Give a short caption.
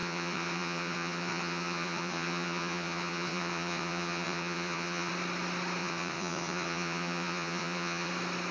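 Steady drone of workshop machinery running, an even hum with a rushing noise over it that does not change.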